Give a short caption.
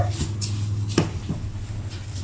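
Young puppies, about four and a half weeks old, giving short high yips and whimpers, often two in quick succession, with a few sharp clicks in between.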